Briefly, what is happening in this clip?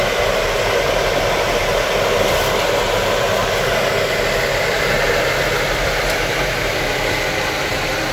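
Steady, even background noise.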